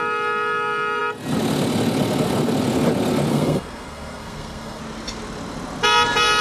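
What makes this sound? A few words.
draisine horn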